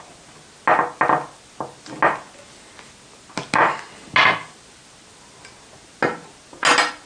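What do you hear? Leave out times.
A thin metal tool clinking and knocking against a steel axe head and its wooden handle while paracord is tucked and tightened into a handle wrap.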